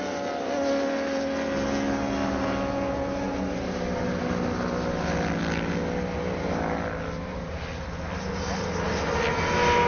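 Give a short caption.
Racing motorcycle engines running at high revs, their pitch rising and falling with gear changes and throttle as more than one bike passes on the circuit.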